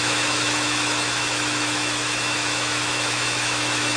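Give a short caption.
Electric hair dryer running steadily: an even rush of blown air with a constant motor hum and a thin high whine.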